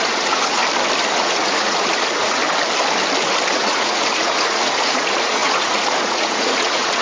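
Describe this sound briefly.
Steady, even rushing of flowing water, unbroken and unchanging throughout.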